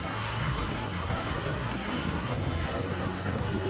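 Motorcycle running under way, with a steady rush of wind on the microphone over the low engine hum.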